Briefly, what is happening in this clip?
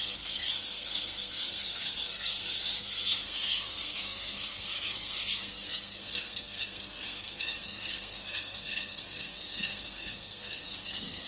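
Steel blade of a Global kitchen knife scraping steadily across a sharpening stone as it is worked back and forth by hand.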